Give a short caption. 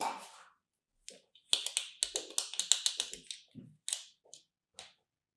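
Hands handling plastic sand molds over kinetic sand.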